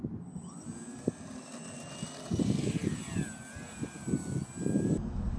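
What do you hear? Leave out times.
Gusty wind buffeting the microphone, with the propeller whine of a small electric RC model plane in flight.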